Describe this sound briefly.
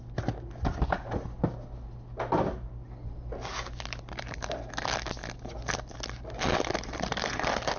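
Trading-card packaging being opened by hand: a cardboard hobby box and its foil card packs crinkling and tearing in irregular bursts.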